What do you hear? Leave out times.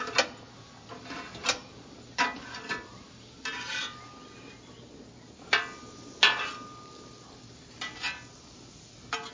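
Metal spatula scraping and clinking on a flat-top griddle as shrimp are turned: about a dozen sharp scrapes and taps, some with a brief metallic ring, over a faint sizzle of the shrimp cooking.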